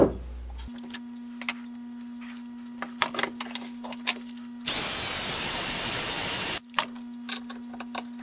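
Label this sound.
cordless drill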